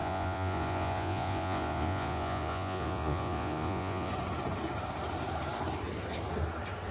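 Mini tractor engine idling steadily, then revving up about five and a half seconds in as the tractor pulls away, with a few sharp metallic clicks near the end.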